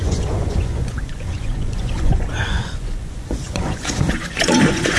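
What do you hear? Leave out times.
Wind rumbling on the microphone.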